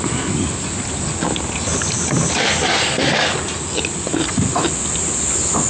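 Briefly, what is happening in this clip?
Steady high-pitched drone of a summer insect chorus, stepping up and down in level a few times. Under it, small clicks and clinks of chopsticks and spoons against stainless steel bowls as people eat.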